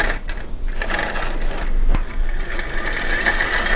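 Tyco Clementine HO-scale model steam locomotive running on track, driven by the motor in its power tender: a fluttering mechanical clatter of motor, gears and wheels, with a steady whine coming in near the end. The running sounds like it needs a traction tire.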